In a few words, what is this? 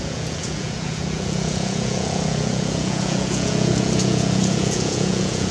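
vehicle engine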